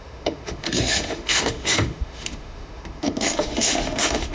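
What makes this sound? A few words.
ratchet screwdriver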